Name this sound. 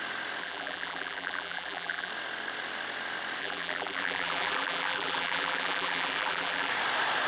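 drone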